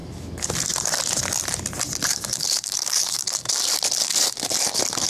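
Clear plastic trading-card pack wrapper crinkling and crackling as it is handled and crumpled by hand. The dense crinkling starts about half a second in and keeps on for several seconds.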